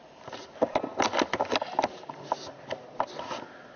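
A quick flurry of sharp clicks and crackles close to the microphone, then a few single clicks: handling noise from the airsoft sniper rifle and its scope camera as the rifle is moved.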